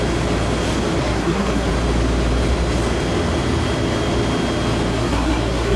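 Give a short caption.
BART train pulling into the station and slowing to a stop.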